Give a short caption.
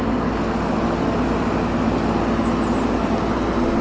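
City road traffic: vehicles running and passing, with a low engine hum that grows gradually louder.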